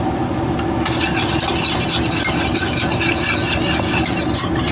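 Wire whisk stirring a liquid sauce in a stainless steel saucepan. The wires click rapidly against the pan, starting about a second in.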